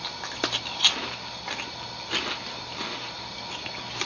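Crunchy cone-shaped corn snacks (Kkokkalcorn) being bitten off the fingertips and chewed, with scattered crisp crunches about a second apart.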